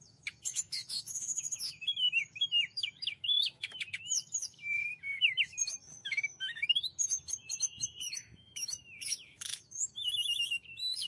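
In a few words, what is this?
blue flycatcher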